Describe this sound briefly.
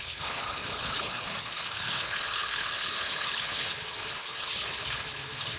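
Electric drill with a masonry bit boring into the wall of a clay flower pot: a steady motor whine over the gritty hiss of the bit grinding through the fired clay.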